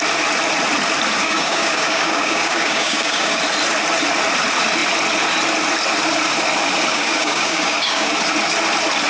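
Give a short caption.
Shallow rocky stream rushing and trickling over stones in a steady wash.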